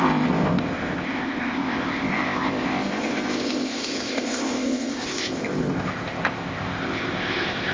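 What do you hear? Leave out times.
Several sports and GT race cars passing one after another at racing speed.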